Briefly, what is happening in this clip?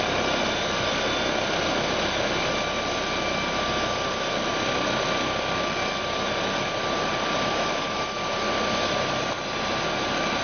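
MD902 Explorer NOTAR helicopter running on the ground before lift-off: its twin turbine engines give a steady whine over the continuous rush of the turning main rotor.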